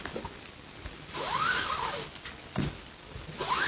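Paracord being pulled through the wraps on a wooden monkey-fist jig: two long zipping slides of the cord, each rising and then falling in pitch. There is a sharp tap a little before the second slide.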